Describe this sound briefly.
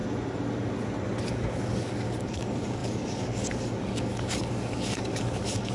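Paper banknotes rustling and fingers rubbing against the phone's microphone.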